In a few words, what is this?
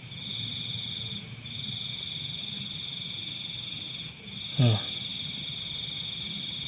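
cricket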